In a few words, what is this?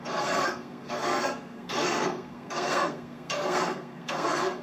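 file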